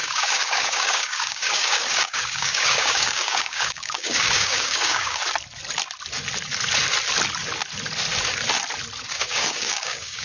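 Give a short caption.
Hands crumbling a dry, dusty block into a basin of water: a continuous crunching and crackling of the breaking block, with grit and wet crumbs splashing and trickling into the water.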